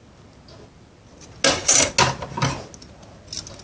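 Craft scissors being picked up and handled: a quick cluster of sharp clicks and clacks about one and a half seconds in, then a few faint ticks near the end.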